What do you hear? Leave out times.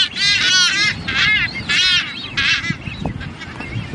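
Blue-footed boobies calling.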